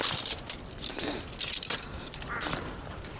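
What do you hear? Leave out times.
Folded shock-corded tent poles being unfolded, their sections clacking and clicking against each other and snapping together.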